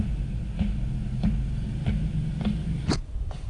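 Footsteps at a steady walking pace, a little under two a second, with a sharper step or knock near the end, over a steady low hum.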